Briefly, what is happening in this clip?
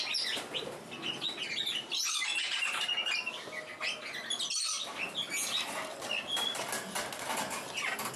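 A flock of splendid parakeets (scarlet-chested parrots) in an aviary, chirping and twittering continuously in short high calls, with wings fluttering now and then.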